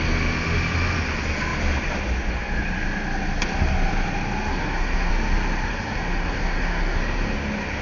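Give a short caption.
Sodikart rental go-kart running at racing speed on an indoor track, its motor note rising and falling through the corners.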